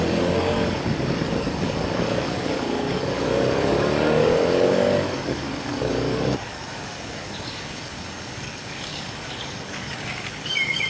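A motor vehicle's engine passing, its pitch rising, then cutting off suddenly about six seconds in. Later a bird gives a quick series of about six high chirps.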